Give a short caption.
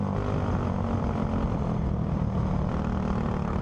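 Racing kart engine heard from the driver's seat, with wind noise. It runs hard at high revs and climbs slightly.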